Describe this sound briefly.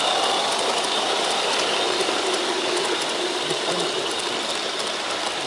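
A 16mm-scale live-steam garden railway train running past close by.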